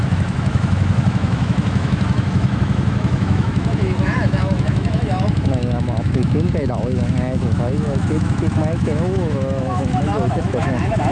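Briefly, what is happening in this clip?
Diesel engine of a tracked rice-field machine running steadily with a low drone, with people's voices calling over it in the later part.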